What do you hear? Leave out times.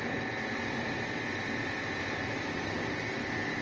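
Milling machine running.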